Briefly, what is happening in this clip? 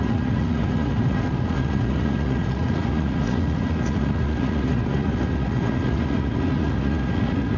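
Airbus A350-900's Rolls-Royce Trent XWB engines heard from inside the cabin, spooling up to takeoff thrust.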